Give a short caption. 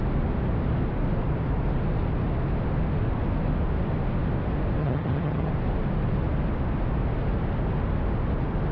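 Steady rush of wind buffeting and tyre noise from a Ferrari GTC4Lusso cruising at speed, picked up by a camera mounted on the outside of the car, with no revving.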